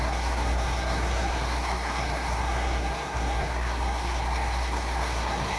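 Narrow belt sander running steadily while a steel knife bolster is held against the belt and ground into a domed curve, with a constant motor hum under the grinding, and a momentary dropout a little past two and a half seconds in.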